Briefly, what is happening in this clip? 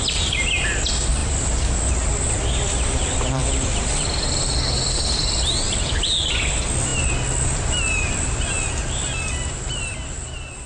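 Nature ambience track: birds give short, falling chirps now and then over a steady, high-pitched insect drone and a low background rumble.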